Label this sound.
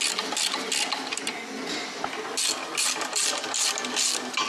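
ratchet wrench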